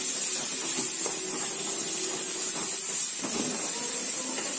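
Sliced onions and curry leaves frying in hot oil in a kadai: a steady soft sizzle, with a wooden spatula stirring and scraping a few times.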